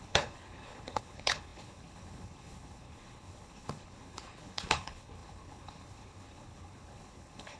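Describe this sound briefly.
Scattered sharp plastic clicks and taps as a cat in a plastic basket bats at a wand toy whose rod knocks against the basket rim.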